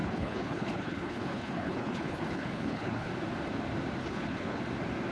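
Car air-conditioning blower running, a steady rush of air from the dashboard vents.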